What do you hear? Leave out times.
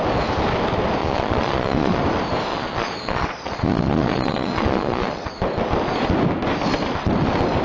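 A fireworks barrage going off without pause: dense, loud crackling and banging from rockets rising and bursting.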